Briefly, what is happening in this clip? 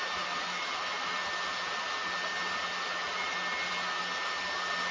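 Oxy-fuel pattern-tracing cutting torch burning through steel plate: a steady hiss with a thin high tone running through it.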